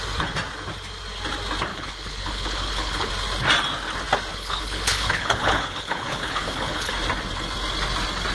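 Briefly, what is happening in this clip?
A bulldozer's diesel engine running steadily.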